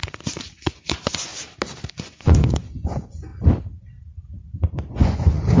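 Handling noise from a phone camera moving close to a wire birdcage: a run of sharp clicks and knocks, with heavier rubbing thuds about two and a half seconds in and again near the end.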